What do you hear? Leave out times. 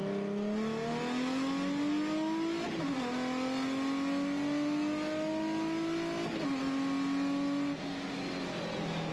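Supercharged Nissan 350Z's 3.5-litre V6 heard from inside the cabin, accelerating hard through the gears.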